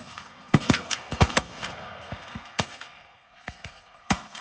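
Black-powder muzzleloading muskets firing along a line: about ten sharp shots at irregular intervals, thickest in the first two seconds and thinning out after.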